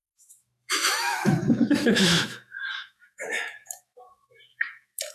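A person's voice, short and breathy, about a second in, then a few faint clicks and small scattered noises.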